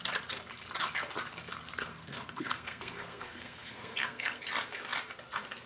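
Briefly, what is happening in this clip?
Miniature pinschers crunching dry Cheerios off a hard floor: a dense run of irregular crunches and small clicks.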